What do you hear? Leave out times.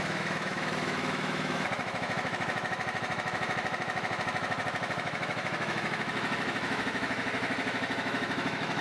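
Kohler Command 15.5 hp single-cylinder lawn tractor engine running steadily on a new ignition module, running good.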